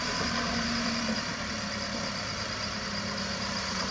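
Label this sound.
dump truck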